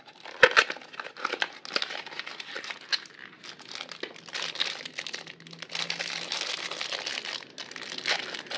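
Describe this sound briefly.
A paper soap box being torn open and unwrapped by hand.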